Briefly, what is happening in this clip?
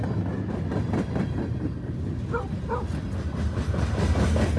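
Freight train cars, open-top gondolas and hoppers, rolling past at speed on steel wheels.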